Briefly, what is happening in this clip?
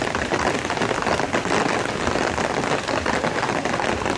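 Steady rain falling, a dense hiss of many small drop hits.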